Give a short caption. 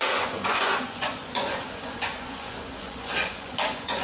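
Spatula knocking and scraping against a non-stick frying pan while stirring a stir-fry.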